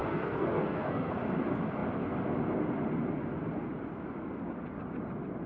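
Jet noise of a Boeing 747-400 airliner flying in close formation with the Red Arrows' BAe Hawk jets: a steady rumble that grows fainter and duller as the formation draws away.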